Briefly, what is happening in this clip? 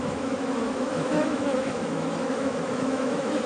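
Honeybees buzzing in a steady hum over an opened hive.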